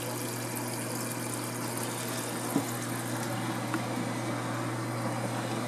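Laundry Alternatives second-generation compact washing machine draining: its drain pump runs with a steady hum while wash water is pumped out through the drain hose at the start of the spin cycle. There are a couple of faint ticks about three and four seconds in.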